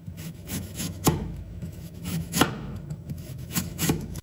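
Chinese cleaver slicing a carrot into thin slices on a wooden cutting board: faint, separate knocks of the blade meeting the board, about a dozen at an uneven pace.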